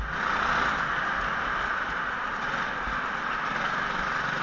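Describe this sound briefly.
Go-kart engine running as the kart is driven around a track, heard from onboard, with a few sharp knocks along the way.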